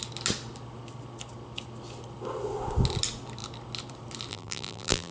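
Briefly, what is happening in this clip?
Clicking and handling of a long-nosed utility lighter close to the microphone: a run of sharp clicks.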